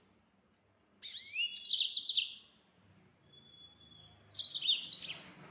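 Yellow-fronted canary (Mozambique finch) singing: a burst of rapid, high sweeping chirps about a second in and a shorter burst near five seconds, with a faint thin held note between them.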